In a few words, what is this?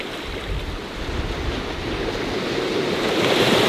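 waves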